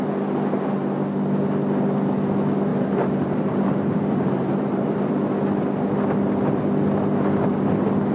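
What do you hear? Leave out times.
Motorboat engine running steadily at cruising speed, a constant drone over the rush of water and wind on the microphone.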